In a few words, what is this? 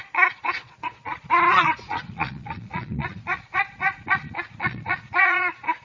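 dog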